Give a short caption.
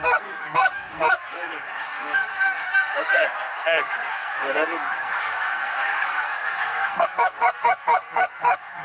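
A huge flock of snow geese calling in flight, a dense continuous chorus of high honking and yelping.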